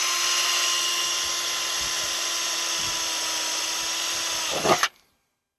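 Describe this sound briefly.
Cordless drill boring small pilot holes through a car's steel fender.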